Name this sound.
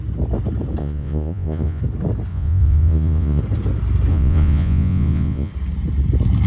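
diesel truck engine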